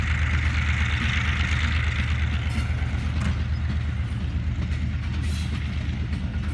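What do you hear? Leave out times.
Diesel-hauled passenger trains running by on the line. First comes a dense, loud rumble of a passing train.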